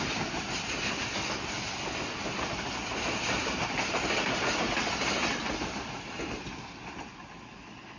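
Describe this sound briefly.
Passenger express train hauled by a PHA-20 diesel-electric locomotive running through a station without stopping.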